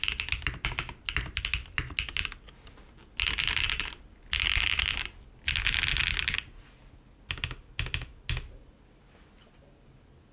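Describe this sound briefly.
Fast typing on a FreeBird TKL aluminium keyboard built with lubed and filmed Durock POM linear switches, a POM plate, an O-ring mount and PBT keycaps: a dense run of keystrokes.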